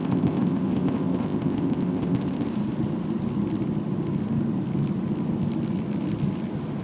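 A car driving along at road speed, heard from inside the cabin: a steady low rumble of engine and tyre noise, with a fluttering high hiss that drops back in the middle and returns near the end.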